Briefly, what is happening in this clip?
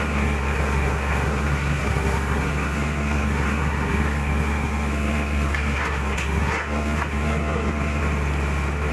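Mitsubishi hydraulic excavator's diesel engine running steadily under working load, heard from the operator's cab as the boom and bucket dig mud out of a ditch. Its note shifts slightly as the hydraulics work.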